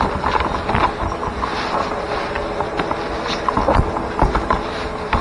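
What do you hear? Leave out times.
Scattered sharp knocks and clicks with light rustling between them.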